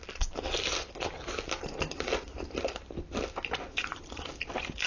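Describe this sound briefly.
Biting and chewing of yangnyeom (sweet-spicy sauce-glazed) fried chicken drumsticks, picked up close by microphones: irregular crisp crunches and chewing sounds, on and off.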